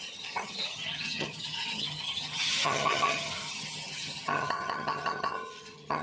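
Steel pots and utensils clanking on a gas stove: three ringing metallic knocks, the first about two and a half seconds in and the last near the end, after a hissing noise in the first half.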